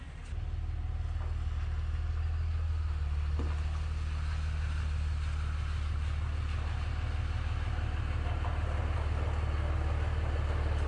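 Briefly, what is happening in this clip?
Cummins diesel engine of a 2005 Dodge Ram 2500 pickup running steadily at low speed as the truck drives in and parks.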